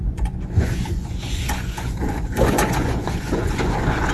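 A steady low hum aboard a sailboat, with scattered light knocks and clicks from people stepping about the deck and handling gear.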